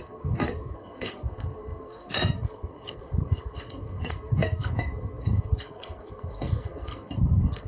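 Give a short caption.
Metal fork and spoon clinking and scraping on a ceramic plate as fried noodles are stirred and scooped, with many sharp clicks throughout.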